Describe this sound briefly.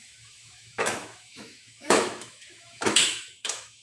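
A cloth wiping the front casing of a Matrix split-type air conditioner: a steady rubbing hiss.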